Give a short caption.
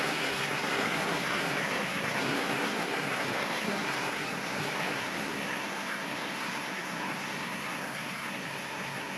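Heavy rain falling steadily, with water streaming off a roof edge.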